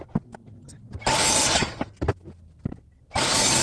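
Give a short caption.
Small taps and clicks of a board being handled and marked with a pencil.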